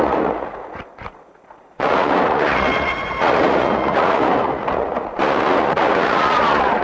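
Gunfire in a western shootout: a string of loud gunshots, each with a long echoing tail, after a short lull about half a second in. Ricochet whines ring out between shots, one falling in pitch near the end.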